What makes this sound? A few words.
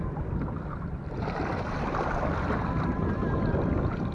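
water splashing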